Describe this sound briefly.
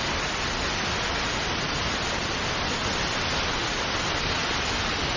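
Large waterfall rushing: a steady, unbroken noise of heavy white water pouring through a rocky gorge.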